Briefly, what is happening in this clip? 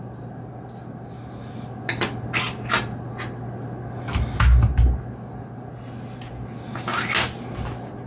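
Plastic keycaps being pulled off a mechanical keyboard and set down on a desk.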